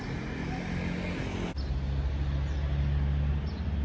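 Street traffic: a motor vehicle's engine gives a steady low rumble that grows louder over the second half.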